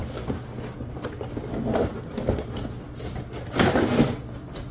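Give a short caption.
Handling noises from unpacking a toy jet: irregular rustles, scrapes and knocks of packaging and plastic.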